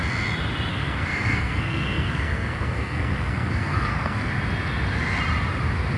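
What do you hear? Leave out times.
Several short bird calls over a steady low outdoor rumble.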